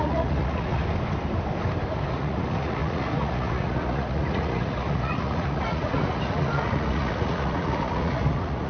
Bitan, Xindian Dist., New Taipei City - At the lake
Many tourists stepping on the boat on the lake
Zoom H2n MS+ XY
1 August 2015, ~16:00